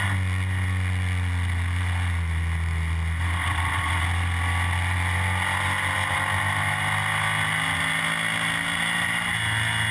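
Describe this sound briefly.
Classic BMW racing sidecar outfit's engine running hard at track speed, its pitch dropping and climbing several times through the gear changes, with steady wind and road rush on the low-mounted camera.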